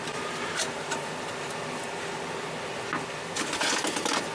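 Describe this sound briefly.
A nut driver turning nuts on a steel TV chassis.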